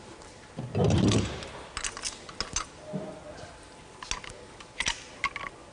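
Crane hook and rigging being hooked up: a dull thump about half a second in, then scattered sharp metallic clicks and clinks.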